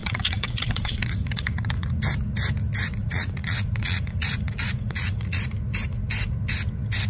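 Aerosol can of spray primer: a regular run of short, high, rattling bursts, about three a second, starting about two seconds in after a few lighter clicks, over a steady low hum.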